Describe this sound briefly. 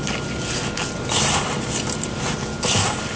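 Gloved hands squeezing and kneading moist seitan sausage dough in a stainless steel bowl: faint squishing and rustling with scattered soft clicks.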